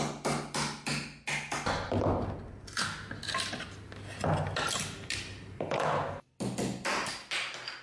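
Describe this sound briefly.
Wood and steel knocking on a steel workbench as a dagger and wooden handle blanks are handled.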